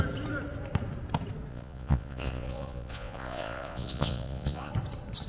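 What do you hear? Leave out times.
Basketball game in a gym: a ball bouncing on the court in many short, sharp thuds, over a mix of players' and spectators' voices.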